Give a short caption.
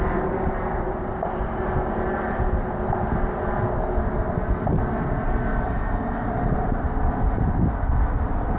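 A steady engine drone with a few held tones, continuous throughout.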